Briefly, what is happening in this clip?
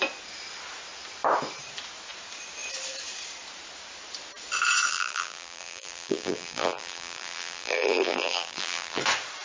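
Glass teapot and ceramic tableware clinking and knocking on a table as dried chamomile is put into the teapot.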